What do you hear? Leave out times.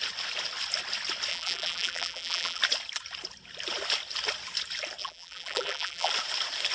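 Shallow creek water splashing and trickling, with short irregular sloshes and splashes.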